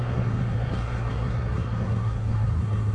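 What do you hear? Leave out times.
Suzuki GrassTracker BigBoy's 250 cc single-cylinder engine running steadily.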